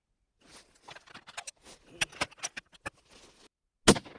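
A 7mm Tikka bolt-action hunting rifle fires a single shot about four seconds in, a sharp crack that dies away quickly. Before it comes a run of light clicks and rustling from the shooter handling the rifle.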